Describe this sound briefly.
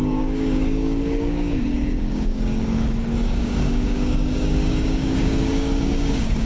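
Stock Lexus RC F's 5.0-litre V8 accelerating hard, heard from inside the cabin.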